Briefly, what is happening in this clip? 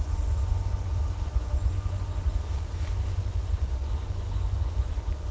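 Steady low rumble throughout.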